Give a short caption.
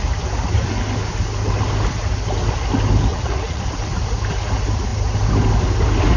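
Boat engine running steadily while underway, a low rumble with an even hiss over it.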